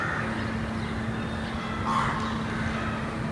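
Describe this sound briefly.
Crows cawing, many short calls coming again and again, over a steady low hum.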